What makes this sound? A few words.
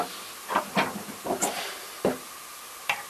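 hand tools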